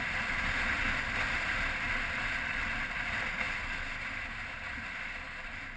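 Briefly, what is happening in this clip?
Motorcycle riding at road speed: its engine running under a steady rush of wind on the microphone.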